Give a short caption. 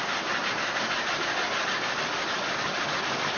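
A dark abrasive pad with a white paste scrubbing the rusty steel pan of a steelyard scale in circular strokes, a steady rubbing scrape.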